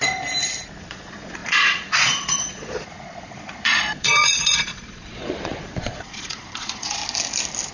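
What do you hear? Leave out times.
Tin snips cutting thin brass sheet.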